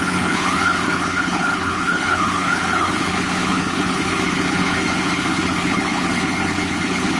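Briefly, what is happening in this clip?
Heavy construction-machinery diesel engine running steadily.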